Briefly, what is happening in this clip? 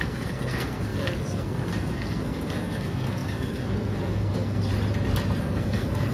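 Metal shopping cart rolling and rattling steadily over a smooth concrete floor, over a constant low hum.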